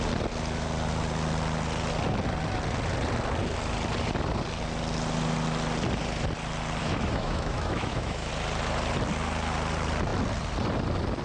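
Helicopter rotor and engine in flight heard from just beneath the aircraft, a steady low drone under heavy rushing wind on the microphone. Near the end the drone fades and the rushing wind takes over as the jumpers drop away into freefall.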